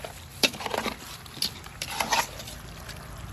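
A spatula stirring and turning chunks of cooked, sauced meat in a large metal pot: irregular wet squelches and light scrapes against the pot.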